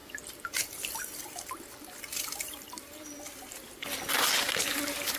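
Water dripping off a collapsible net fish trap as it is lifted from a stream, with scattered faint drips at first, then a louder rush of water pouring and splashing out of the net a little past the middle.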